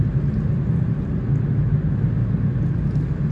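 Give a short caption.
Steady low foundry rumble while molten bell bronze is poured from a ladle into a bell mould.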